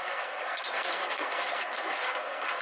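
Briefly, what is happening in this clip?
Scattered light clicks and knocks of tools being handled at a workbench vise, over a steady hum.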